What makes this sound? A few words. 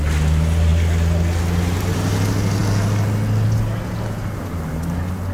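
engine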